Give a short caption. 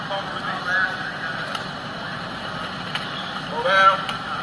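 Indistinct, distant voices of coach and players, too muffled to make out, over a steady hum and hiss, with a few sharp knocks scattered through.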